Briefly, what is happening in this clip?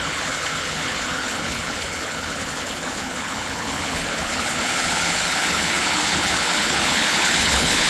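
Lionel Reading model locomotive pulling MTH Rail King streamliner passenger cars around a layout: a steady rattle and rumble of wheels on track with motor hum.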